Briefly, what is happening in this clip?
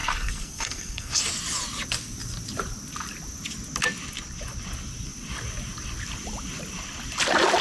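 Water and kayak sounds while a hooked bass is played on a taut line.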